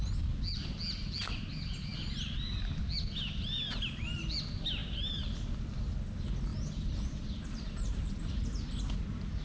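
Small birds chirping in quick, arching calls, busiest in the first half and thinner later, over a steady low rumble. A sharp click about one and a half seconds in.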